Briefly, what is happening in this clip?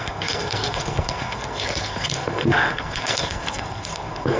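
Folded printer paper rustling and crinkling faintly as fingers work a pleated flap out, with scattered small crackles of paper layers sliding and creasing.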